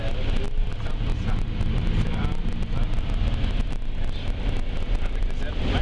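Moving car heard from inside the cabin: a loud, steady low rumble of engine and road noise, with wind buffeting the microphone.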